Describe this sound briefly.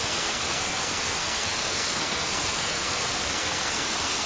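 Steady, even noise that spreads from deep to very high pitch without any change: the masking bed of a subliminal audio track.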